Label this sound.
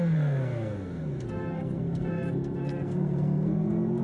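car engine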